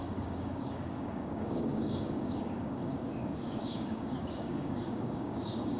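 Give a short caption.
Small birds chirping in short, repeated calls over a steady low hum of distant city traffic.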